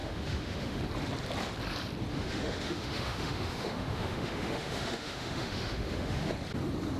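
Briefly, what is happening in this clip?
Wind buffeting the microphone over the steady rush and splash of water along the hull of a Bavaria 31 sailboat under sail in a fresh breeze.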